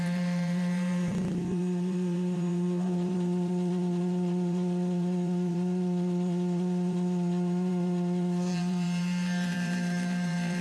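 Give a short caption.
Router table motor spinning a large profile moulding cutter at reduced speed, a steady hum.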